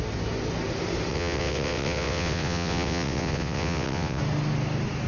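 Low rumbling background noise with a faint hum, a little louder in the middle.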